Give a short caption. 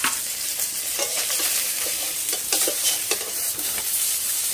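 Hot oil sizzling in a karahi as lightly fried koi (climbing perch) are lifted out with a metal slotted spatula, with repeated scrapes and clinks of the spatula against the pan and a steel plate.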